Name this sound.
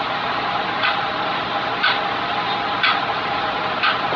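ticking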